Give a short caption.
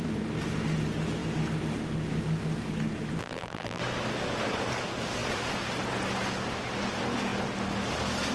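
Motorboat engines running steadily over rushing water and waves, with wind buffeting the microphone.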